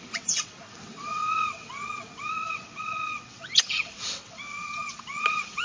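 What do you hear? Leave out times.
Baby macaque crying: runs of short, high-pitched wailing calls, four or five in a row, repeated over and over, mixed with sharp squeaky cries.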